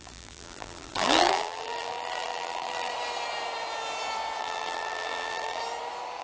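Router fitted with a 3/16 inch radius roundover bit switching on about a second in, its whine rising quickly to full speed, then running steadily as it eases the edges of the wood.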